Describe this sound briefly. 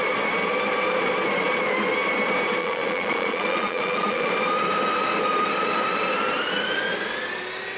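Breville espresso machine's built-in burr grinder grinding coffee into the portafilter.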